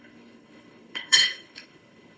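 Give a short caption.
Metal knife and fork scraping and clinking against a plate while cutting food, in two short bursts.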